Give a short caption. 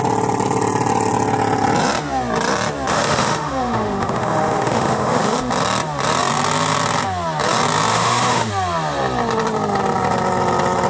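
Chrysler two-stroke racing outboard with open stacked exhausts being test fired, running steadily.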